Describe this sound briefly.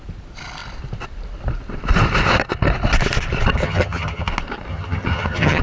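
Horses wading and swimming through lake water: irregular splashing and sloshing.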